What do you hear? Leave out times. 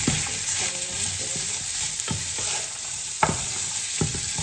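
Julienned carrots and shredded chicken sizzling in a nonstick pot while a wooden spatula stirs them, knocking and scraping against the pot.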